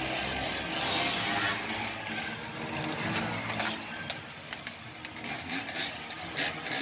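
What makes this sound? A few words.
dirt bike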